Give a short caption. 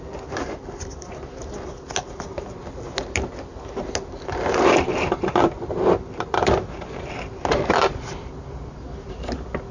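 Irregular plastic clicks, knocks and rustling from handling a Parkside electric scarifier during assembly, as its fabric grass collector is fitted and its handle is raised and set.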